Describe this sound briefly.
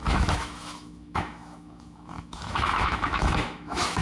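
Paper and cardboard handled in an open cardboard box: several bursts of rustling and scraping as flat cardboard-backed pads are lifted and moved.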